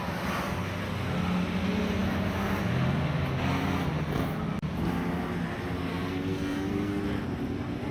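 Several dirt-track stock car engines running hard in a pack, their pitches shifting up and down as the cars pass and accelerate.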